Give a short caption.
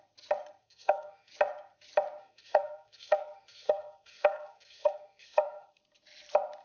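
Sushikiri-style kitchen knife slicing red cabbage into shreds on an end-grain wooden board: crisp cuts, each ending in a knock of the blade on the board.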